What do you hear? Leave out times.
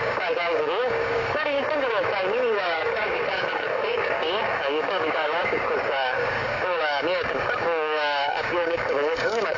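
A distant station's voice received over an HR2510 10-metre radio's speaker on 27.085 MHz (CB channel 11), talking continuously through a steady static hiss and too garbled to make out.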